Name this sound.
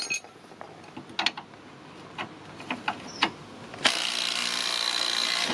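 impact wrench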